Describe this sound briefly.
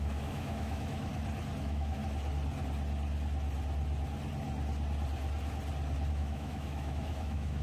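Twin inboard gasoline engines of a 1978 Carver 28 cabin cruiser running under way: a steady low drone, with the rush of wind and water over it.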